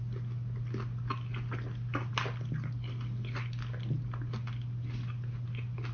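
Close-up mouth sounds of a person chewing a bite of cooked liver with lemon: irregular wet clicks and smacks, the sharpest about two and a half seconds in, over a steady low hum.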